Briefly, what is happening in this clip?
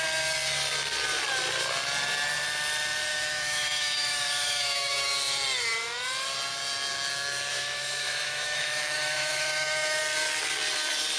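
Outrage Velocity 50 radio-controlled helicopter flying aerobatics: a steady whine with many overtones from its engine and rotor.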